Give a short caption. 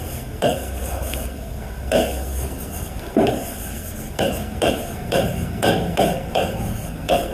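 Marker writing on a board: irregular short taps and scratchy strokes as letters are drawn, some coming in quick clusters.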